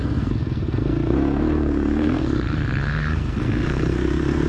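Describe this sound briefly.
Off-road dirt bike engine running hard on a trail, heard from the rider's own bike, with heavy rumble over the microphone.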